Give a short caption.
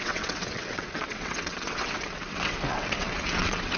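Mountain bike riding fast down a wet dirt and gravel trail: a steady rush of tyres on the wet ground and wind buffeting the action camera's microphone, with frequent clicks and rattles from the bike over bumps.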